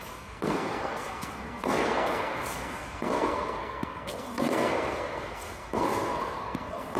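Tennis ball struck by racket strings in a baseline rally on an indoor court, about seven sharp hits evenly spaced roughly a second and a quarter apart. Each hit rings on in the echo of the enclosed tennis hall.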